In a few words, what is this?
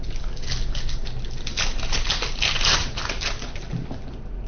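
card pack wrapper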